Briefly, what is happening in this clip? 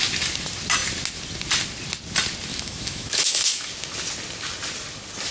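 Open wood fire crackling under green bamboo cooking tubes: a steady hiss with sharp, irregular pops.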